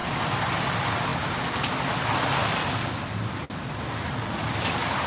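HO scale model trains running on the layout's track: a faint, steady rumble of wheels on rail with thin high squeaks. The sound cuts out for an instant near the middle.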